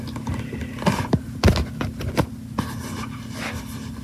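Plastic DVD case handled close to the microphone: soft scrapes and a few sharp clicks and knocks, the loudest a little past halfway and another shortly after, over a low steady hum.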